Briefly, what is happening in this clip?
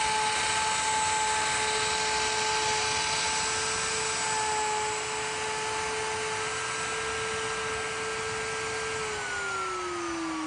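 CNC router spindle running, a steady high whine over loud noise as its pointed bit carves into a small piece of wood.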